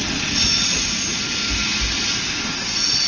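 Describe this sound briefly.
CFL Class 2000 electric multiple unit running past at close range.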